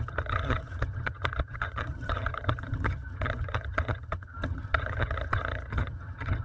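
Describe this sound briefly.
Wind buffeting the microphone and water rushing past a foiling International Moth dinghy under sail: a loud, steady rush over a low rumble, with a faint steady hum underneath.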